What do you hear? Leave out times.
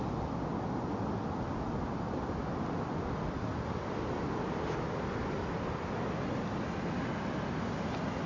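Steady rush of ocean water and wind noise.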